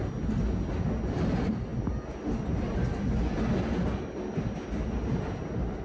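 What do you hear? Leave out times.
R68-series New York City subway train running through a tunnel, heard from inside the front car: a loud, dense rumble of wheels on rail with clickety-clack over the rail joints.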